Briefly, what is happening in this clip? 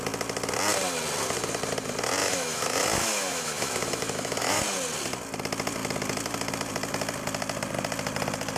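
Two-stroke pocket bike engine pull-started with the choke on: several rattling pulls of the recoil starter.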